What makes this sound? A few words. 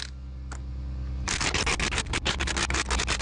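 impact wrench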